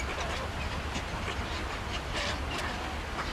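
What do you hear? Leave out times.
A flock of waterbirds calling: many short, overlapping calls throughout, over a steady background hiss.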